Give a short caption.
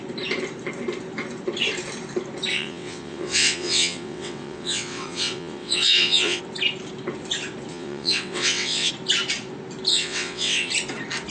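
Budgerigars chirping and chattering in short, irregular calls.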